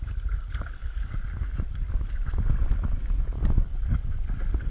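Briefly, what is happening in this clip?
Water sloshing against a small open boat's hull with wind buffeting the microphone, a heavy low rumble, broken by a few sharp knocks.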